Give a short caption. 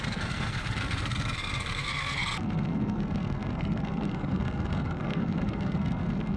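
Small 1/20-scale dual-motor 4WD RC truck running over asphalt: its electric motors and gears give a steady mechanical whir with its tyres rolling on the pavement, changing in pitch as it speeds up and slows down.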